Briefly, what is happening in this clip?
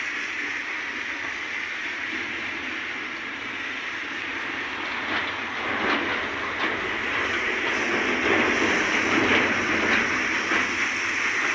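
High-pressure water jet from a washer hose hissing steadily as it sprays a tipper truck's steel body and wheels.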